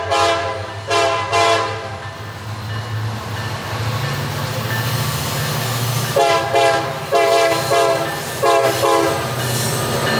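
Diesel freight locomotive's multi-chime air horn sounding a quick series of short blasts, then more short blasts in pairs about halfway through, over the low rumble of the locomotive's engine. Toward the end the rolling noise of the train passing builds up.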